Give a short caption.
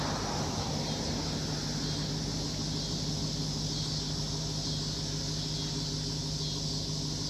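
Dodge Hellcat's supercharged V8 idling steadily.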